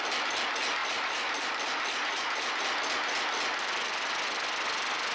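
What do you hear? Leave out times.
Homemade belt-driven power hammer, a sledgehammer head on a spring-loaded arm, pounding red-hot rebar on a railroad-rail anvil in a fast, continuous run of blows, drawing it out into square bar stock.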